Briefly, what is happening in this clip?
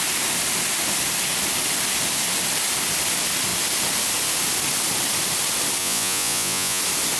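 Waterfall pouring onto rocks, with stream water rushing below: a loud, steady rush of falling water, mostly high hiss.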